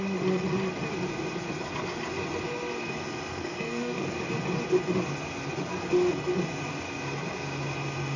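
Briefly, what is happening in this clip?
3D printer printing.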